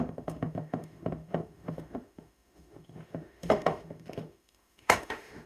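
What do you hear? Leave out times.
A glass perfume bottle is handled and set down on a cluttered dresser, making a run of small clicks and knocks.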